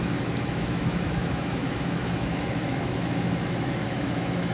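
Steady low mechanical hum of running equipment, with one faint tap about half a second in.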